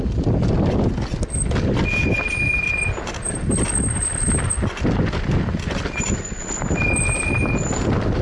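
Wind rushing over the microphone and the rattle of an ENGWE Engine X electric bike riding over a rough trail, with a few short high-pitched squeals in the middle.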